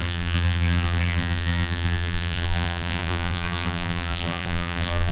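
Open-air lakeside ambience: a steady low rumble of wind on the microphone with faint, scattered chirps, and a few light clicks just before the sound cuts out near the end.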